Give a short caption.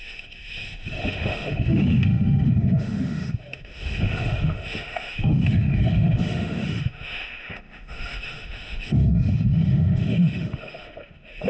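A scuba diver's exhaled bubbles, heard underwater, gurgling out of the regulator in five loud bursts at uneven intervals. A fainter steady hiss runs between the bursts.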